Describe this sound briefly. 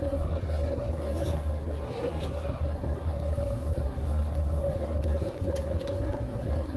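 Open-air ambience: a low rumble of wind on a phone microphone, with a steady mid-pitched hum running under it.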